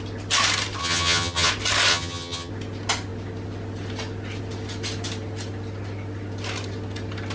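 Baking paper crinkling and rustling as it is pressed by hand into a round cake tin, for about two seconds, then a few light clicks. A steady low hum runs underneath.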